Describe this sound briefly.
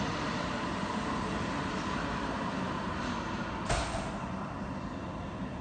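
OC Transpo Alstom Citadis Spirit light-rail train running past on the track, its wheels and motors making a steady rumble with a faint whine that drops slightly in pitch; the sound slowly fades.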